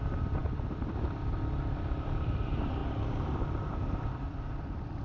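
Motorcycle running steadily while riding along a road, under a dense low rumble of wind and road noise.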